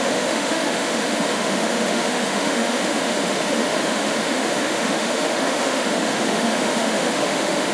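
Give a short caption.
Shallow rocky stream rushing over boulders through small cascades: a steady, even wash of water noise without let-up.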